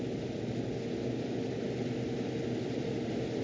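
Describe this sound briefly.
Claas Lexion 560 Terra-Trac combine harvester running while cutting barley with its V660 header: a steady machine drone with a held tone.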